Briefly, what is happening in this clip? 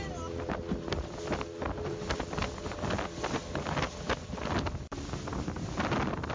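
Outboard motor of a small fiberglass boat running at speed, the hull slapping through choppy water with spray and wind buffeting the microphone.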